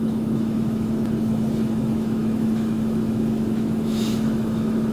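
A steady low hum, one unwavering tone, in a quiet room, with a brief soft hiss about three and a half seconds in.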